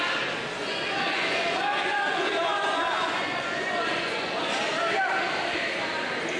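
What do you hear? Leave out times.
Chattering voices of coaches and spectators in a gym, with two shrill referee whistle blasts.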